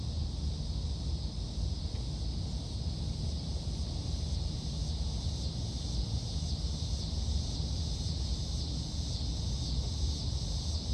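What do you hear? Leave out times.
Steady chorus of insects, a high pulsing trill that carries on throughout, over a faint low rumble.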